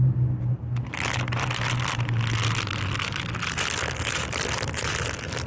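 Crinkly snack bag rustling and crackling as a hand rummages inside it, starting about a second in and running in quick irregular crackles.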